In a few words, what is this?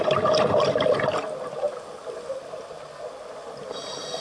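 scuba regulator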